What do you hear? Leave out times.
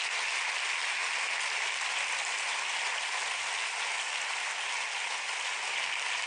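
Large audience applauding steadily, a sustained round of clapping that neither builds nor fades.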